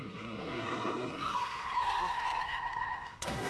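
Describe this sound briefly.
Car engine revving with rising pitch.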